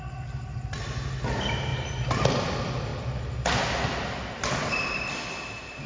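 Badminton rackets hitting a shuttlecock in a fast doubles rally: four sharp hits about a second apart, with short shoe squeaks on the court floor between them.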